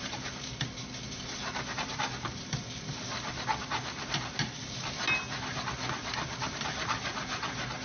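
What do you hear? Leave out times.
Fried rice sizzling in sesame oil in a 28 cm ceramic non-stick frying pan on an induction hob, with a ladle scraping through the rice and knocking against the pan as it is stirred.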